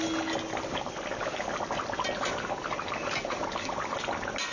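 Mutton and potato curry bubbling in a metal pot, with many small pops from the thick simmering gravy. There is one sharp knock about four and a half seconds in.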